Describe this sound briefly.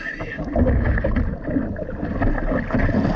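Sea water splashing and sloshing around a surfboard as the surfer paddles with his arms, heard right at the water's surface.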